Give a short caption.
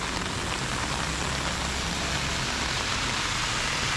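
Heavy rain falling steadily on a wet road and pavement, a dense even hiss.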